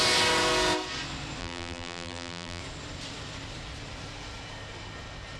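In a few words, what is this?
freight train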